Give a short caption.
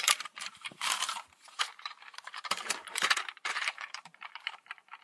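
A plastic Plarail toy train car being handled close to the microphone: irregular clicks, knocks and rattling scrapes.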